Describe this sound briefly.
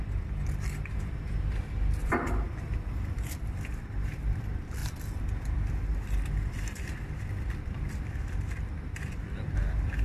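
Wires being handled by hand at a hexagonal wire mesh weaving machine: scattered light metallic clicks and scrapes over a steady low workshop rumble.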